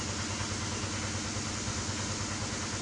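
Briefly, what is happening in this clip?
A steady low mechanical hum made of several even tones, unchanging in level, with a few faint clicks.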